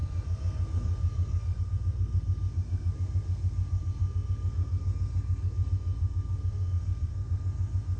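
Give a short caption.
Race car engine idling with a lumpy, even beat, heard loud inside its stripped cabin, with a steady high whine over it.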